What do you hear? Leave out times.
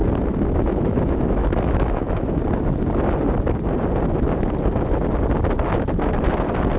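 Loud, steady wind noise buffeting the microphone of a camera on a moving motorcycle, with the motorcycle running underneath.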